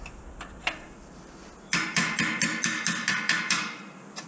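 Spanners clanking metal on metal against a tight nut on a bus fuel tank's fitting: a few faint ticks, then about eight quick, sharp ringing strikes in under two seconds. The nut is stuck fast.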